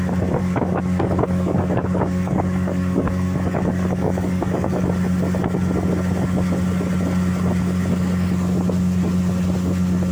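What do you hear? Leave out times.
Outboard motor of a small open fibreglass boat running at a steady cruising speed, an even, unchanging hum, with wind buffeting the microphone and water rushing past the hull.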